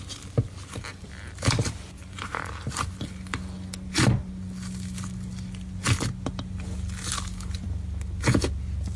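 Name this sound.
slime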